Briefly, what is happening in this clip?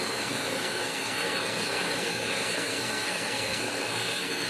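Bathroom sink tap running steadily into the basin.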